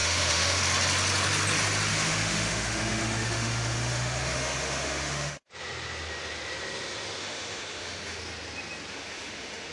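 Old truck's diesel engine pulling hard as it drives close past, its pitch rising slightly. Near the middle it cuts off abruptly, and quieter engine noise from a box truck and a minibus farther down the road follows.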